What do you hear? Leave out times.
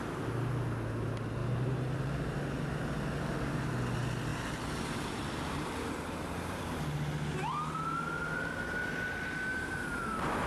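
Emergency vehicle sirens in traffic.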